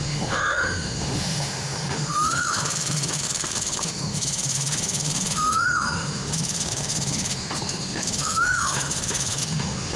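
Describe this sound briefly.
Sandpaper rubbing by hand on the dried white coating of a bottle pot: spells of dry rasping strokes that stop and start.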